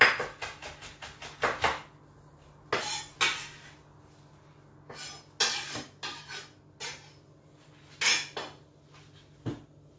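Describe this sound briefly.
A kitchen knife chopping apple pieces on a wooden chopping board.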